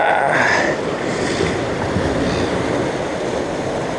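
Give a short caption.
Sea surf washing against the rocks below: a steady rushing.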